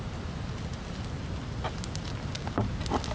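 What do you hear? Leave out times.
Wood cooking fire crackling steadily, with scattered sharp pops, a few of them loud.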